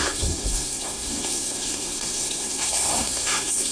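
Butter sizzling as it melts in a hot frying pan, with a fork pushing it around and scraping across the pan, the scraping strokes coming more often near the end.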